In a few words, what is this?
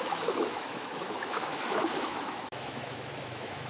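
wading water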